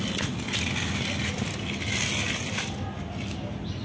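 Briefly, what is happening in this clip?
Small plastic toy fire truck pushed and rolled on concrete.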